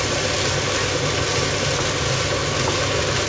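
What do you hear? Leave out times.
Bacon, mushrooms and vegetables frying in a pan, sizzling steadily as they are stirred with a spatula, over a steady low hum.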